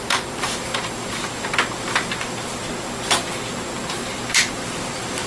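Plastic clips of an HP G7 laptop's screen bezel snapping into the lid as it is squeezed on by hand: a handful of sharp clicks, the loudest two in the second half.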